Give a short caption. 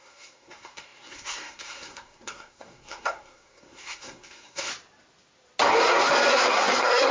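Small clicks and rattles of hands and tools on the engine.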